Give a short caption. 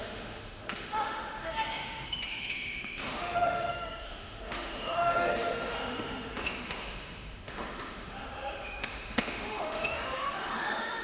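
Badminton rally: sharp racket-on-shuttlecock hits at irregular intervals.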